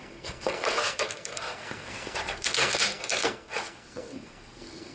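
Hands handling small hard parts and packaging of a model train set: a run of clicks and rattles, loudest about two and a half seconds in.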